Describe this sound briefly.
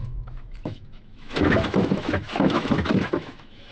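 Irregular thunks and knocks, with stretches of scraping and rattling, from hand work on a school bus: a metal side panel handled and boards and debris pulled from under the bus.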